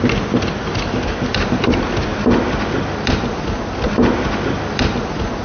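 Scattered light clicks and taps, irregularly spaced about once a second, from hands working wool yarn into the warp of a vertical loom.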